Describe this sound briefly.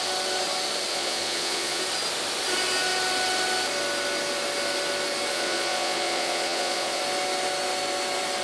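DeWalt compact router spindle on an X-Carve CNC machine, running steadily while it cuts slots into a wooden board, with a dust extractor running through the attached hose. The whine steps in pitch and level a few times as the cut goes on.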